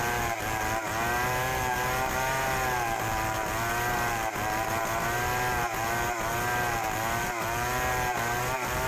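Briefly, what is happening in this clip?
Two-stroke chainsaw ripping a timber beam lengthwise.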